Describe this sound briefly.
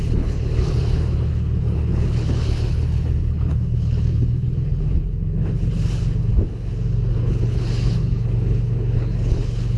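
Charter boat's engine running with a steady low drone.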